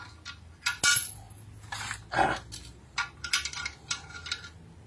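Small steel parts clinking against a lawn mower blade as a washer and nut are fitted onto the blade bolt. One sharp metallic clink rings briefly about a second in, followed by lighter clicks and rattles.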